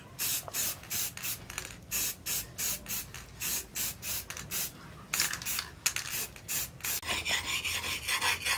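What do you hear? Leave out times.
Sandpaper rubbed by hand along a steel wood-carving chisel in quick, repeated back-and-forth strokes.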